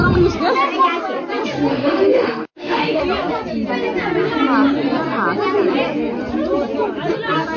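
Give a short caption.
Many people talking at once in a room: steady crowd chatter.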